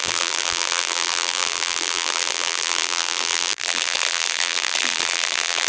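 Small rocky stream cascading over boulders, a steady rush of water, cut off briefly just before three and a half seconds in.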